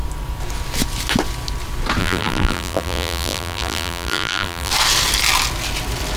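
A few sharp knocks and clinks of kitchen utensils on the crepe counter, then a soft rustling patter about four and a half seconds in as a gloved hand sprinkles topping over the filled crepe.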